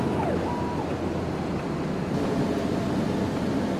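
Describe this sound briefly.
Emergency vehicle siren.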